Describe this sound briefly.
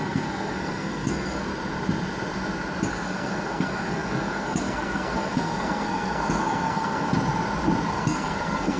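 GWR 4575-class prairie tank locomotive No. 5552 starting a four-coach passenger train.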